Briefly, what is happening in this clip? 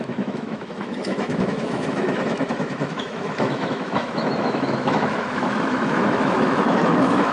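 Class 101 diesel multiple unit drawing near and passing close by, growing steadily louder, its wheels clicking over the track.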